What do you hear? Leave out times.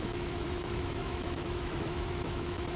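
Spray booth ventilation fans running: a steady rush of air with a constant hum.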